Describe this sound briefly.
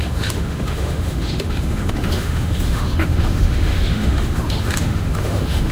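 Ducks calling now and then over a steady low rumble.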